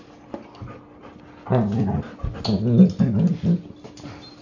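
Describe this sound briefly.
Two young Labrador-type dogs play-fighting, growling at each other in bursts.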